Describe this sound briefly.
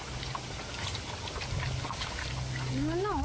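Piglets in a straw pen making soft low grunts and small rustling clicks.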